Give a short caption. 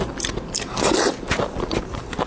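Close-miked eating sounds of braised pork skin rolls: the sticky, gelatinous skin being pulled apart by hand and chewed.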